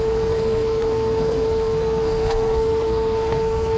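A steady whine: one pure unchanging tone with a fainter higher overtone, over a constant background hiss.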